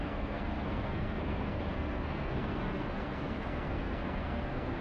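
Steady, loud rushing noise of the Horseshoe Falls and the churning river below, a dense even wash of water sound with no breaks.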